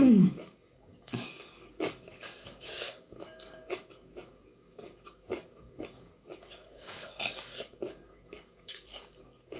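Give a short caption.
Close-up chewing and crunching of chana chatpate, with a metal spoon scraping and clinking in a glass bowl.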